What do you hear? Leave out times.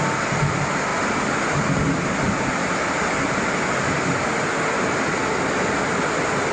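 KRL commuter electric train running in alongside the platform in heavy rain, over the steady hiss of the downpour.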